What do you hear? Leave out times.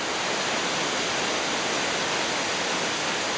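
Wide cascading waterfall pouring over a rock step into a pool: a steady, even rush of water that holds constant without a break.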